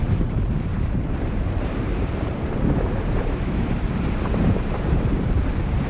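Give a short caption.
Wind noise on the microphone of a paraglider in flight: a steady, low rumbling rush of airflow.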